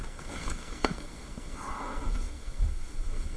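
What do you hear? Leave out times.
Typing on a computer keyboard.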